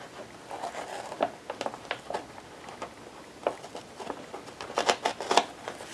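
Paper bag made of magazine pages rustling and crinkling in the hands, with scattered light clicks and taps, busiest about five seconds in, as twine is worked through a metal grommet.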